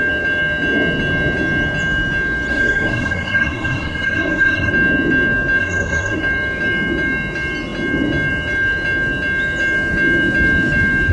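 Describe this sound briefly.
A yellow diesel railcar and a 4000-class electric train rolling slowly toward the listener on curved track: a low uneven rumble of engines and wheels that swells and fades, under a steady high-pitched whine held at one pitch throughout.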